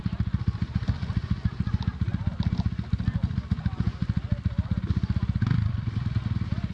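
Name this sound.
dirt bike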